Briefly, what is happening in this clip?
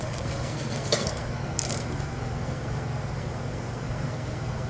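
Industrial lockstitch sewing machine stitching in about four short runs, each a quick patter of needle ticks, over a steady low hum.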